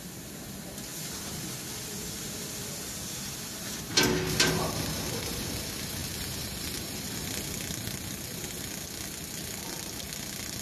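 500 W fiber laser cutting head working 5.5 mm black steel: a steady hiss of gas and cutting, with one sudden loud burst about four seconds in, then steady hissing that eases off near the end.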